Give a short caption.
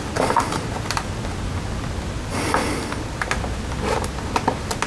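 Fingers pressing and rubbing a plastic micro servo and its lead into a slot in an EPO foam wing: irregular short rubbing and scraping noises with a few small clicks.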